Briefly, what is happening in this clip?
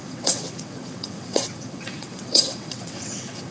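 Green sheen obsidian being knapped with a copper bopper.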